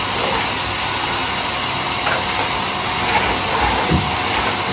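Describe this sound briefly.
Canister vacuum cleaner running steadily, a dense rushing noise with a faint high whine, as the floor nozzle is pushed along the floor beside a wall. Occasional short clicks and knocks from the nozzle and wand.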